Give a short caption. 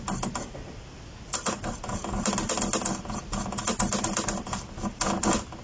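Paintbrush tapping and scratching on the surface of an acrylic painting: several bursts of quick, light ticks, with short pauses between them.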